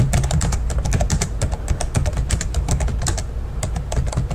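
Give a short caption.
Typing on a computer keyboard.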